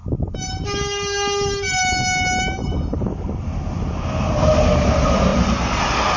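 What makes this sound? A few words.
freight train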